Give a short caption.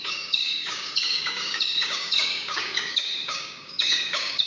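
Adult peregrine falcons calling over and over during a courtship display at the nest ledge.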